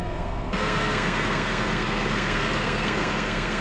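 Case Vestrum forestry tractor's diesel engine running steadily. About a second in, the sound changes abruptly, with a steadier hum and a wide hiss coming in on top of the engine.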